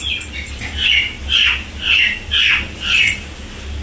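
A bird calling: five short calls in a quick series, about half a second apart, after a sharp click at the very start.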